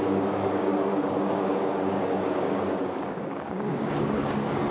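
Aircraft engine drone, a steady hum with several evenly spaced tones and a thin high whine above it, its pitch shifting a little under four seconds in.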